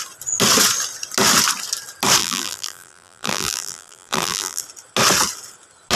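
Dual-blade tomahawk axe chopping into a thin tree trunk: about eight sharp strikes, roughly one a second, each with a short bright ring.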